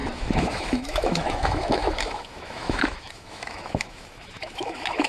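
Lake water lapping and gurgling against shore rocks, with a few sharp clicks and knocks, the loudest about two and a half and three and a half seconds in.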